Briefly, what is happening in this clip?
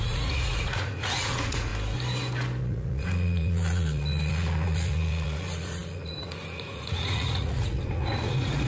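Small 180-size brushed motor and gearbox of a WPL RC truck whining as the truck is driven back and forth under throttle.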